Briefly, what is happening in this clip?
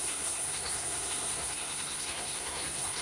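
Diesel engine running steadily, driving a portable bandsaw sawmill's blade through a log.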